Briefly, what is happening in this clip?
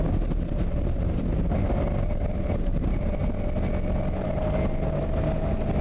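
Toyota Corolla KE55 rally car's engine driven hard, heard from inside the cabin on a gravel stage. The engine holds a steady pitch, and the pitch drops and climbs again a few times, over a constant rush of tyre and road noise with occasional sharp ticks.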